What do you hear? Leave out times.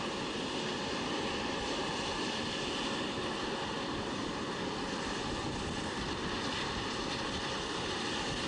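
Eurocopter EC135 T2+ helicopter running on the ground with its rotor turning: a steady turbine whine over rotor and engine noise.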